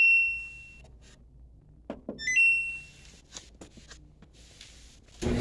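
Samsung electric dryer control panel beeping: a stepped chime ends in a held high beep, then a click and a short beep rising into another held beep about two seconds in. About five seconds in, the dryer's drum motor and blower start running with a steady hum, the replacement control board now working properly.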